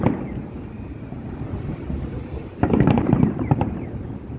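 Aerial fireworks bursting in volleys of rapid bangs, one volley at the start and another about three seconds in.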